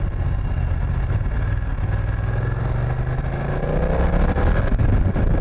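900 cc BMW motorcycle engine heard from the rider's seat, running steadily at part throttle, then accelerating from about three and a half seconds in with its note rising and getting louder.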